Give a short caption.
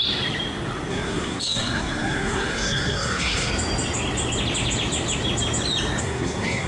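Several wild birds calling and chirping.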